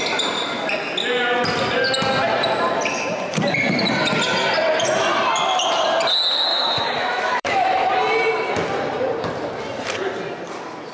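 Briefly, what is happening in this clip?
Spectators yelling and cheering in a gym during a high school basketball game, with the ball bouncing on the hardwood court and short high squeaks from sneakers.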